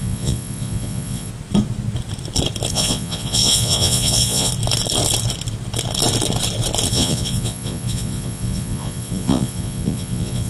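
Foil wrapper of a 2021 Bowman baseball card pack crinkling and tearing open, with the cards clicking and sliding against each other as they are handled. The crinkling is densest in the middle of the stretch.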